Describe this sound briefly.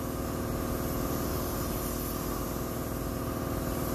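Compressed-air paint spray gun hissing as it lays clear coat onto a bus panel, the hiss swelling and easing with each pass, over a steady machine hum.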